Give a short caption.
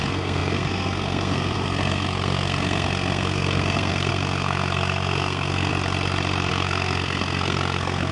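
Solis tractor's diesel engine running steadily under load as it drags cage wheels and a leveller through paddy-field mud.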